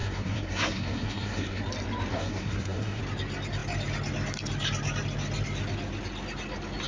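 Mertz 3250 floater's engine idling with a steady low hum, heard inside the cab, with scratches and clicks from handling close to the microphone, the sharpest about half a second in. The hum weakens a little about five and a half seconds in.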